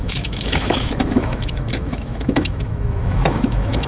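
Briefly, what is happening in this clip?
Small metallic clicks, clinks and rattles of hand work on the fuel pump's hoses and clamps under a mini truck.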